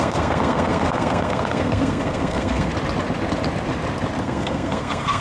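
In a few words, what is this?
steam locomotive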